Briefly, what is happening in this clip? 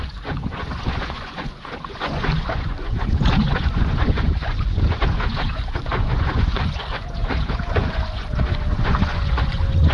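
Water splashing and rushing around a stand-up paddleboard moving across open sea, with wind buffeting the microphone.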